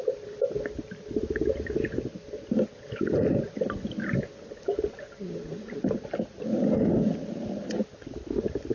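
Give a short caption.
Muffled underwater sound as a diver moves through the water.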